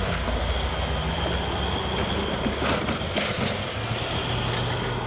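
MARC GP39H-2 diesel locomotive passing close by with its engine running and a steady high-pitched wheel squeal. A short run of clicks and knocks comes from the wheels on the rails about three seconds in.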